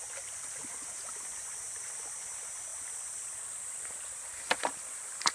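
Steady hiss of a shallow river flowing, with a few short, sharp water splashes about four and a half seconds in from a person wading and ducking into the water.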